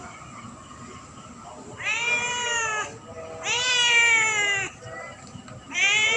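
Domestic cat meowing three times, each drawn-out meow about a second long, rising and then falling in pitch.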